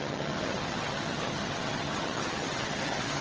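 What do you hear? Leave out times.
Ocean surf breaking and rushing through shallow water.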